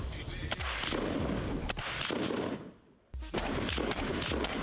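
A string of rifle shots from an FN SCAR rifle, each a sharp crack, with a short break about three seconds in.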